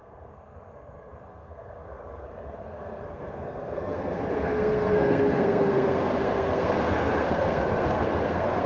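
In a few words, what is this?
freight train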